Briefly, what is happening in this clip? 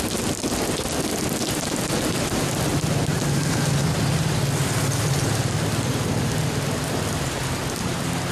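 Heavy rain falling and pattering on plastic tarpaulins, with a low rumble of thunder underneath.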